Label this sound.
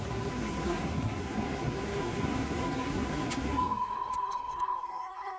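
truck chime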